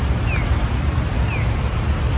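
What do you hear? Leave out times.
Shallow river running over a stony riffle.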